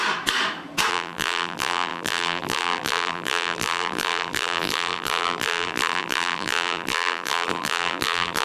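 Hand hammer striking the steel hub of a welded four-arm reel assembly seated on its shaft: a steady run of sharp metal-on-metal blows, about three a second.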